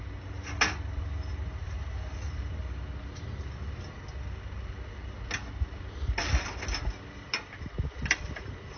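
Light clicks and taps as a handheld circular saw is handled and set against an aluminum fence rail, with the saw not running. A steady low rumble sits underneath. There is one sharp click about half a second in, and a cluster of taps in the last few seconds.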